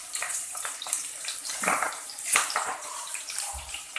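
Onion and minced garlic sizzling in hot oil in a pot, a faint steady crackling sauté, with a few louder pops around the middle.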